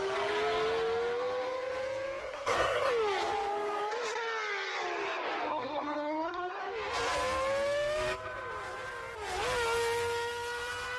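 Recreated engine note of a 1989 Honda V10 Formula One engine, run at high revs along a lap. The pitch climbs and falls with the revs, sinking lowest about halfway through as the car slows for a corner, with a few sharp drops in pitch at gear changes.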